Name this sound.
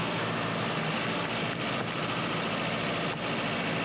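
tractor engine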